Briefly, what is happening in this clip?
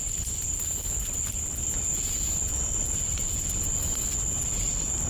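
Night insects singing in a steady, high-pitched, unbroken chorus, with scattered faint clicks and a low rumble underneath.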